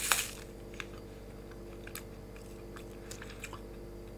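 A bite into a crunchy sugar-coated corn snack in the first half second, then faint, scattered crunches of chewing with the mouth closed.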